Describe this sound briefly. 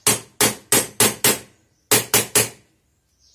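Hammer driving a 6204 ball bearing into a trolley wheel's hub.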